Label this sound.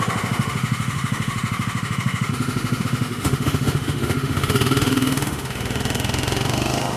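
ATV engine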